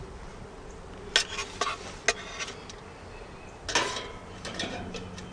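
Metal grill tongs clinking and scraping against a charcoal kettle grill's wire cooking grate as thick ribeye steaks are lifted off: a handful of sharp metallic clinks, the loudest about three and a half seconds in.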